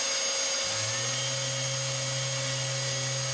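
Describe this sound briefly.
Mirka Deros electric random-orbital sander.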